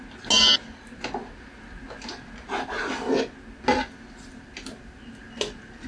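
Metal bench scraper chopping sticky bread dough on a countertop and knocking against a stainless steel mixing bowl as pieces are dropped into the flour: scattered knocks and scrapes, the loudest a sharp metallic clank about half a second in.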